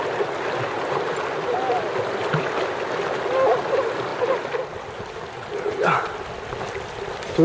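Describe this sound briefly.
Steady rush of a mountain river flowing over rocks and riffles.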